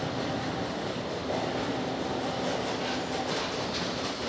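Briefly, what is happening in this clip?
São Paulo Metro trains moving along the platform of an underground station.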